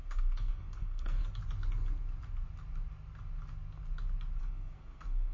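Typing on a computer keyboard: quick, irregular key clicks as a line of code is typed.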